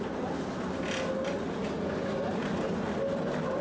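Tram running, heard from inside the passenger car: a steady rolling noise of wheels on rails, with a faint wavering whine.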